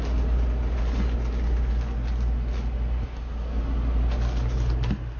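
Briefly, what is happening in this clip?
Steady low drone of a boat's engine running, heard inside the head compartment.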